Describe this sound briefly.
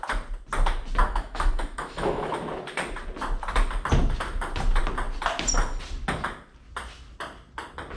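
Table tennis balls being struck by paddles and bouncing on the table: a rapid, uneven series of sharp ticks and pings throughout.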